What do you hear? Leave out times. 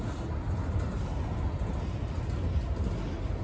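CSX freight cars rolling past: a steady rumble of steel wheels on the rails as a centerbeam lumber car, tank cars and an open-top hopper go by.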